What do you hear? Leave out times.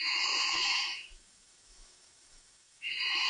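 A woman breathing slowly and faintly.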